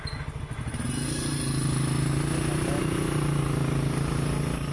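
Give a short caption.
Yamaha Mio automatic scooter's small single-cylinder engine running under way.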